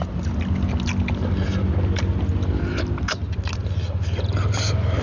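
Close mouth sounds of eating chicken: wet chewing and lip smacks as many sharp clicks. Under them runs a steady low motor hum.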